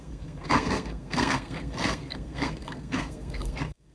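A Bisco cream sandwich biscuit being bitten and chewed: about six crisp crunches, roughly two a second, which cut off suddenly near the end.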